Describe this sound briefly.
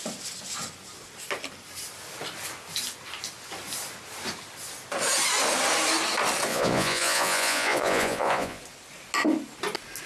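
Flour being sifted through a round hand sieve into a bowl.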